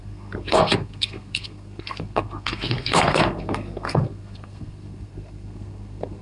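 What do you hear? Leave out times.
A Bengal cat clawing and pawing at a corrugated cardboard scratch pad set in a plastic ball-track toy: sharp scratching strokes in quick clusters with thumps.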